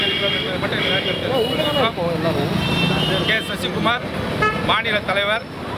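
A vehicle horn sounds more than once, with held steady high tones, over a man speaking. Road traffic runs underneath.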